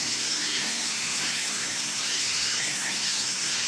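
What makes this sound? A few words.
outdoor ambience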